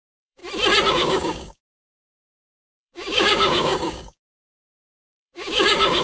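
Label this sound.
boar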